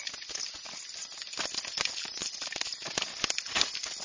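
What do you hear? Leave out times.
Small plastic LEGO bricks clicking and clattering against each other and a hard tabletop as loose pieces are picked through and handled: a rapid, irregular series of light clicks.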